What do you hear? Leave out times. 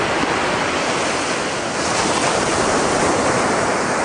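Atlantic surf breaking on a sandy beach, waves crashing and washing up the shore in long swells.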